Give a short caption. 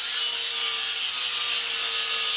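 Angle grinder with a cut-off wheel cutting steel exhaust pipe: a steady, high, hissing grind with a held whine.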